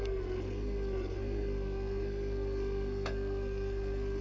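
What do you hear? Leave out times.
John Deere 1025R subcompact tractor's Yanmar three-cylinder diesel running as the tractor drives slowly, with a steady whine over the engine and a few brief dips in pitch.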